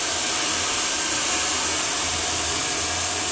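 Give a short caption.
Handheld hair dryer running steadily, a constant airy hiss with a faint whine, blow-drying long hair straight during a Brazilian straightening treatment.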